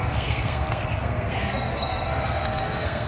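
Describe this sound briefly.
Footsteps crunching through dry fallen leaves and grass, as short irregular clicks, over a low steady rumble, with birds chirping now and then in the background.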